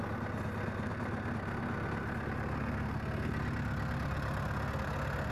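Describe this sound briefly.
Small tractor engine running steadily while pulling a mounted plough through the soil.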